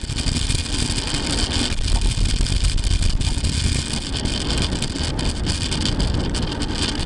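Wind rushing over a handlebar-mounted bicycle camera's microphone while riding, a steady rumbling roar mixed with road noise.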